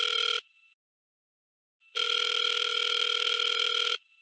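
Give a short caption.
Telephone ringing.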